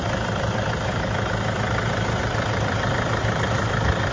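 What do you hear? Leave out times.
An engine running steadily at idle, a constant low hum under a wide even noise.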